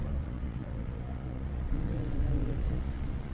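Steady low outdoor background rumble, with faint distant voices about halfway through.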